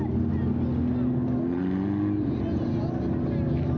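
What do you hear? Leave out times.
Several four-cylinder dirt-track race car engines running steadily at low speed as the cars circle the track together.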